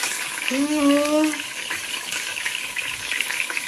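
Whole fish shallow-frying in hot oil in a pan, a steady sizzle with crackling. About half a second in, a short drawn-out voice sound rises over it.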